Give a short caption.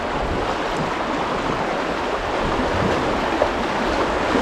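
Canoe paddle strokes splashing in calm river water, with birds chirping faintly.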